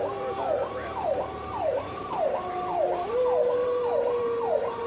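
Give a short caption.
Fire truck sirens heard from inside the cab.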